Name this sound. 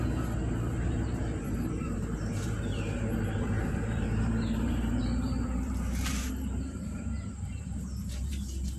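machine hum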